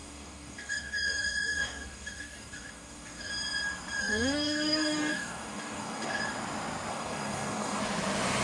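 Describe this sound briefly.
A heavy truck and a bus working round a mountain bend.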